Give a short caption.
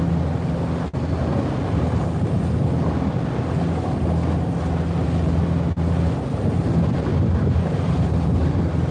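The engine of a small Parker 21 pilothouse boat runs with a steady low hum, under wind on the microphone and water washing against the hull.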